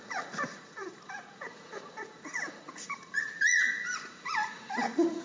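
Three-week-old Airedale terrier puppies squeaking and whimpering: a run of short high-pitched yips that slide in pitch, with one loud squeal about three and a half seconds in.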